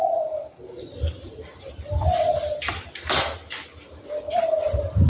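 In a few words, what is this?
dove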